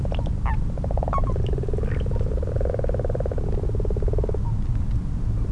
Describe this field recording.
common frogs and common toads ... xlr mics to sass on tripod to zoom h5 ... time edited unattended extended recording ...